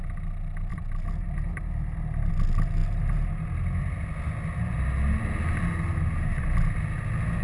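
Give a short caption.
Wind rushing over the microphone of a motorcycle-mounted camera while riding, with the motorcycle's engine running underneath.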